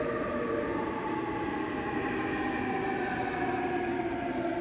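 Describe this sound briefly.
Busan Metro Line 2 train running through a tunnel as it comes into a station: rumbling wheels on rail with a whine of several tones that slowly falls in pitch as the train slows.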